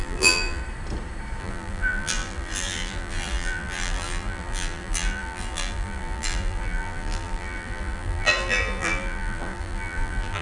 from/behind window, Mladinska, Maribor, Slovenia - pumpkin soup, wood cuter